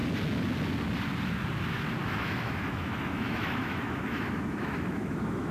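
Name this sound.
jet engine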